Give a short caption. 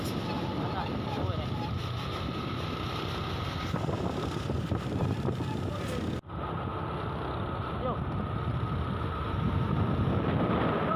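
Road noise from moving traffic and a truck engine, with wind buffeting the microphone.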